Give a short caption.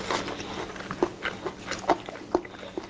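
Close-up eating sounds of two people finishing black-bean sauce noodles: chewing, with steel chopsticks clicking and scraping in ceramic bowls.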